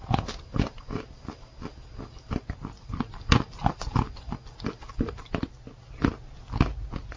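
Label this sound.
chalk chewing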